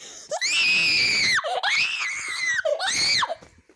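A person screaming shrilly and loudly, three long high-pitched screams one after another, the last ending about three and a half seconds in.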